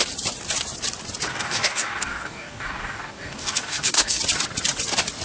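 Gentoo penguin giving two short honking calls about one and a half and two and a half seconds in, among sharp crunching clicks of feet on snow that grow louder near the end.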